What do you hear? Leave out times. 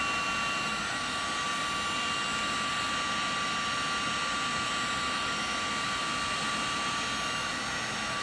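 Handheld electric heat gun running steadily while shrinking heat-shrink tubing: a constant rush of blown air with a steady high motor whine over it.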